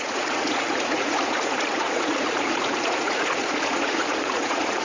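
Water rushing down a narrow stone-lined channel, a steady, even splashing rush.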